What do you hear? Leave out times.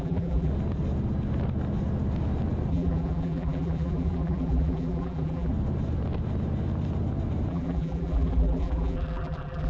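Harley-Davidson touring motorcycle's V-twin engine running at steady cruising speed, with wind and road noise.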